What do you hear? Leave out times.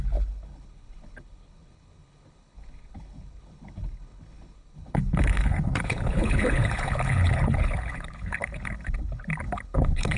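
Muffled water sloshing and rumbling against a GoPro in its waterproof housing as the camera goes into the water, with many knocks and bumps on the housing.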